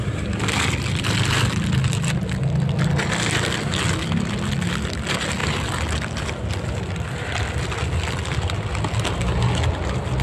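Clear plastic toy packaging crinkling and rustling as bagged toy trucks are grabbed and pulled off the rack, over a steady low rumble.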